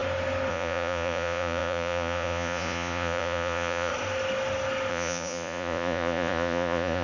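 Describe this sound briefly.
Bridgeport vertical milling machine running with a drill in its spindle, boring a hole through a steel locomotive frame plate: a steady motor whine that wavers a little in pitch over the noise of the cut.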